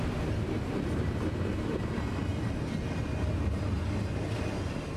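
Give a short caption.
Double-stack intermodal well cars of a freight train rolling past, the wheels rumbling and rattling on the rails.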